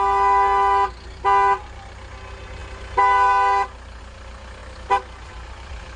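Two-tone car horn: a long blast that stops about half a second in, then two short honks and a quick tap about four and a half seconds in.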